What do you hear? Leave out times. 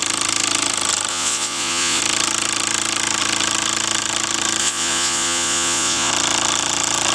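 1946 Mamod SE1 toy steam engine running fast and steady, its single oscillating brass cylinder chuffing rapidly with a strong hiss of steam.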